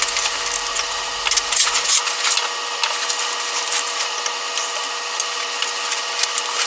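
Light clicks and taps from working the tailstock of a 1943 Hendey lathe by hand, its clamp lever swung and its handwheel taken hold of, over a steady hum. The clicks are thickest about two seconds in.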